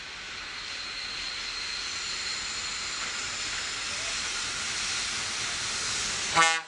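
FEPASA freight train approaching with a steadily growing rumble and rail hiss, then the locomotive sounding its horn near the end: one loud blast followed quickly by two short ones.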